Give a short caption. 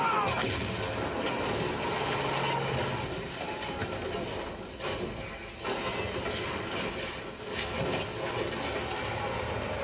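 War-film soundtrack played loud through a large multi-speaker home theatre: a steady, heavy drone of bomber aircraft engines.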